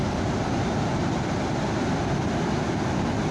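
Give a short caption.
Steady rushing noise.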